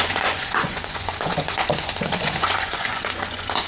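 Diced bacon sizzling in hot fat in a cazuela, browned and nearly done, with a steady hiss broken by many sharp, irregular pops and clicks as it is stirred and lifted out.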